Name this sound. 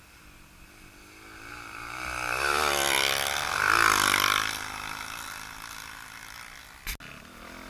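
motorcycle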